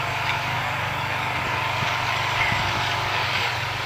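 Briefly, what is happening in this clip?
New Holland self-propelled forage harvester and the tractor running beside it with a silage trailer, heard as a steady engine drone.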